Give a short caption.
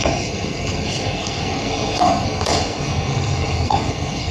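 A hand kneading minced chicken mixture in a plastic bowl: quiet handling with five sharp clicks scattered through.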